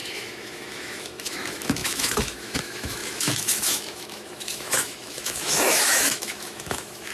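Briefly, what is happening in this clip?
Shipping packaging being torn open and handled.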